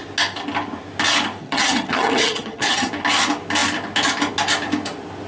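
Quick, uneven rasping strokes of a hand tool working at the spider on a stainless-steel washing-machine drum, about three a second, stopping about four and a half seconds in.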